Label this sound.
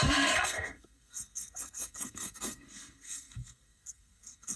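pencil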